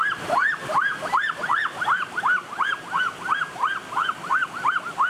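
An animal whining: high cries that rise and fall, repeated evenly about three times a second.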